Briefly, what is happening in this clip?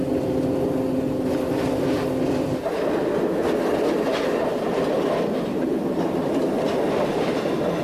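Electric passenger trains running on the line, wheels rumbling and clacking over the rails.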